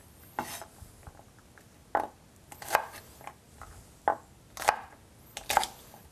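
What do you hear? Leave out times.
Chef's knife chopping sugar snap peas on a wooden cutting board: about a dozen separate, unevenly spaced knife strikes on the board.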